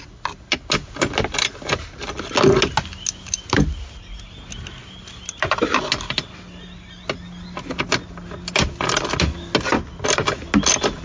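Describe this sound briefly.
Ratchet with a 10 mm socket clicking in quick runs as the bolts of a metal dash bar are undone, with metallic taps and rattles of the socket and tools.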